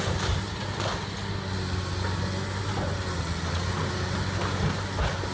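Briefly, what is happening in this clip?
Caterpillar 322 hydraulic excavator's diesel engine running steadily with a low hum while its demolition attachment breaks down a brick house wall. Several sharp cracks and thuds of breaking and falling masonry cut through.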